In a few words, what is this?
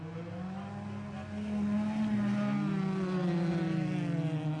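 race car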